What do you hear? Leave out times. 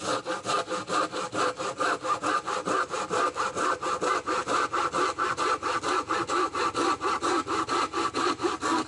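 Silky Big Boy folding pruning saw cutting through wood with quick, even back-and-forth strokes. There are two long bouts of sawing with a pause between them and a single knock during the pause.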